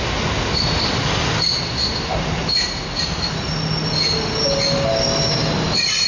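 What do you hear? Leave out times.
Kotoden electric commuter train pulling into the platform and slowing to a stop, its wheels and brakes squealing in several high-pitched tones.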